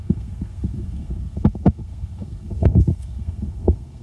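Handling noise from a camera carried by someone walking: a low rumble on the microphone with irregular dull thumps, the loudest coming in close pairs about halfway through and a little later, and one more near the end.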